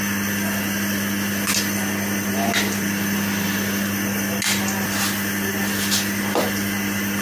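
About five sharp clicks and light knocks of a spoon and spatula against a stainless steel pot and a small bowl as tomato concentrate is scraped into the soup and stirred in, over a steady low hum.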